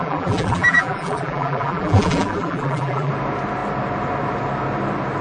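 Steady hum of a car's cabin while driving. About half a second in come a few short clicks and a brief high beep. A single louder knock follows about two seconds in.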